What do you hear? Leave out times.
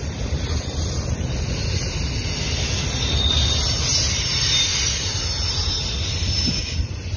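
Double-stack intermodal freight cars rolling past: a steady low rumble of steel wheels on rail, with a high wheel squeal that swells and fades several times.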